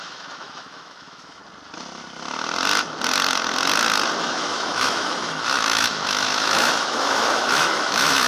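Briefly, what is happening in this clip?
Yamaha motocross bike's engine revving up and down under hard riding on a dirt track.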